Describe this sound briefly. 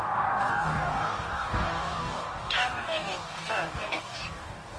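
OMPHOBBY M2 V2 micro electric RC helicopter flying in idle-up mode, its rotors and tail motor running with a steady buzz that swells and fades and shifts in pitch as it manoeuvres. Its tail motor runs in reverse after a modification meant to quieten it.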